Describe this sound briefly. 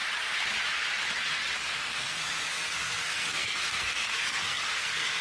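HO scale model intermodal train rolling along the track: a steady rushing clatter of small metal wheels on the rails over a low rumble.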